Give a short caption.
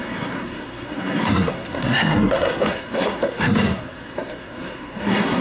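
A baby's short squeals and babbling sounds mixed with repeated sharp knocks and clatter.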